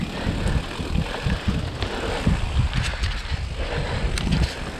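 YT Jeffsy full-suspension mountain bike ridden along a dirt singletrack: tyres on the dirt and the bike rattling over bumps, with an uneven low rumble throughout and a few sharp clicks in the second half.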